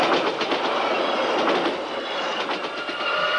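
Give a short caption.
Railway passenger carriages rushing past close by, their wheels clattering rhythmically over the rail joints.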